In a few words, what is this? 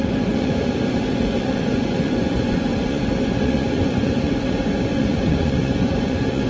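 furnace inducer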